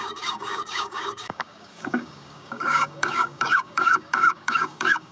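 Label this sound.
metal file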